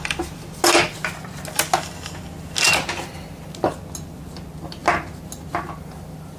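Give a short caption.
Metal hand tools and outboard motor parts clinking and clattering as they are handled.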